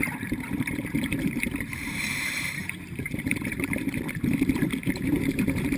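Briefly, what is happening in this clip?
Scuba diver's regulator breathing heard underwater.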